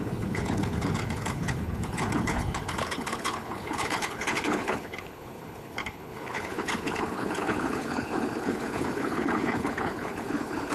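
Electric drive gearmotors of a radio-controlled lawn mower whirring, with quick rattling clicks as it drives and pivots on small front swivel casters over grass. It briefly goes quieter about halfway through.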